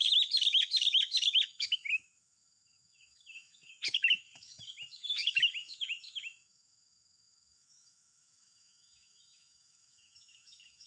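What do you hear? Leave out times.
Sooty-headed bulbuls (kutilang) calling.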